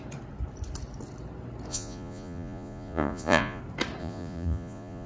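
Handling noise from a gold-tone metal necklace being picked up and moved on a cloth: scattered soft clinks and rustles, a sharp tick a little over one and a half seconds in, and a cluster of handling sounds around four seconds.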